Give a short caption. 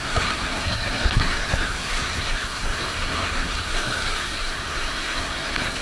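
Wind buffeting the microphone over small waves washing against jetty rocks.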